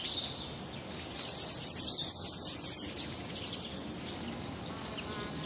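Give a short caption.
Small songbirds chirping and whistling.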